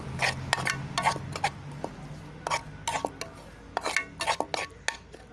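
A spoon stirring and scraping onion-tomato masala in a metal kadai, giving irregular knocks and scrapes against the pan several times a second. The spice powders are being mixed in. The knocks thin out and grow fainter near the end.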